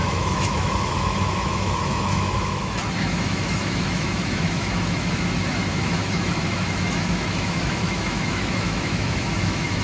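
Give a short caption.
Boeing 777-300ER's jet engines heard from inside the cabin as the airliner taxis: a steady low hum with a constant whine on top.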